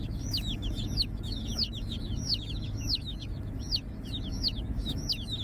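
A box of baby chicks peeping, many rapid high peeps that slide downward in pitch, several a second, over the low rumble of a car's cabin.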